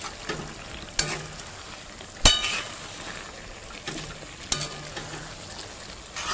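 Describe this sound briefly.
Mutton curry sizzling in a black iron karahi while a spatula stirs and scrapes through it. A few sharp knocks of the spatula against the pan sound.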